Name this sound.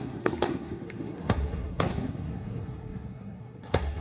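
fireworks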